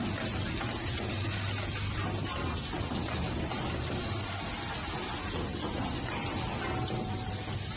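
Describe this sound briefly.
Automatic wedge anchor bolt, clip, washer and nut assembly machine running: a steady hissing machine noise with many small metallic clicks and rattles of parts, over a low hum.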